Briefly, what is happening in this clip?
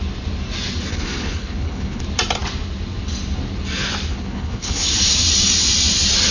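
Hand-tool work on a chiropractic table's uplift motor mount.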